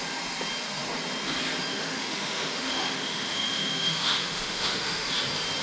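A small motor running steadily, giving an even whirring hiss with a faint high tone in it, plus a few faint brief sounds about four and five seconds in.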